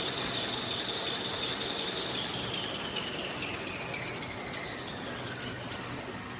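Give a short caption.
Automatic toilet paper rewinding machine running at speed: a steady high whine over a fast mechanical clatter.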